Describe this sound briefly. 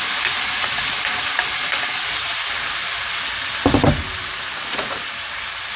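Sweet potato stems sizzling in hot oil in a frying pan.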